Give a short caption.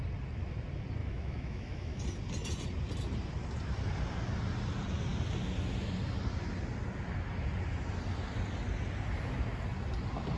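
Norfolk Southern GP38-2 diesel-electric locomotives, EMD 16-645 engines, running at low throttle as they approach slowly: a steady low rumble that grows a little louder as they draw nearer.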